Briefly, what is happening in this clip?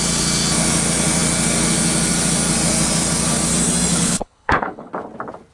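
Wood-Mizer LT15 GO portable bandsaw mill running steadily with its band blade cutting through a southern yellow pine cant.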